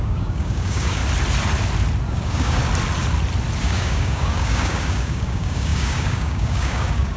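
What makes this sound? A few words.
waves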